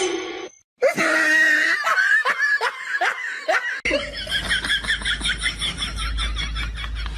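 People laughing: about a second in, a run of hearty laughter, then after a cut, quicker, higher-pitched giggling in rapid bursts over a low hum.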